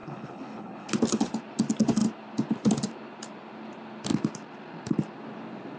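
Computer keyboard typing: a quick run of keystrokes starting about half a second in and lasting a couple of seconds, then two louder separate clicks near the end.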